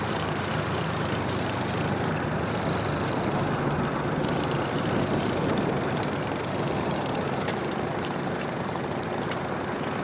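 Evinrude outboard motor running steadily at low speed, a constant low hum with a faint rapid ticking over it at times.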